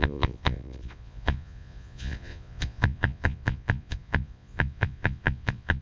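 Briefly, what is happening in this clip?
A knife chopping on a wooden cutting board.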